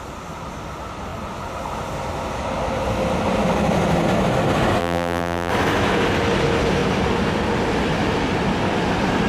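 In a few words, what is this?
electric train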